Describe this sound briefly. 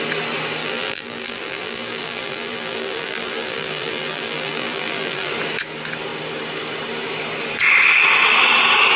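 Handheld gas soldering iron being lit: a few sharp clicks.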